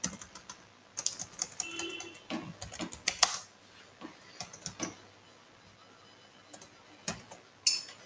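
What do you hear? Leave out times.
Computer keyboard being typed on, keystrokes clattering in irregular bursts with short pauses between them.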